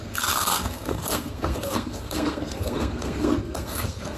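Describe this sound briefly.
Close-miked chewing and mouth sounds of a person eating khichuri and egg curry by hand.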